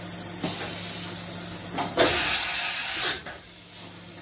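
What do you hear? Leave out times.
Samsung MCV50 CNC vertical machining center running with a steady hum and scattered mechanical clicks.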